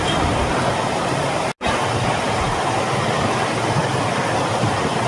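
Heavy rain pouring down, a steady dense hiss, cut off for an instant about one and a half seconds in.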